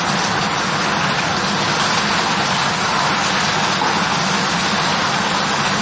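Green chillies and beans frying in hot mustard oil in a frying pan: a steady, even sizzle, with a small crackle about three and a half seconds in.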